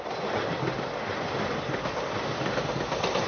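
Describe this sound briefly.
A five-car Shiokaze limited express electric train passing at speed. It starts as a growing rumble.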